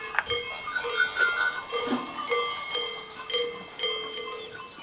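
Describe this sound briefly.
Goat bells clinking and clanking over and over as a pen of goats moves about.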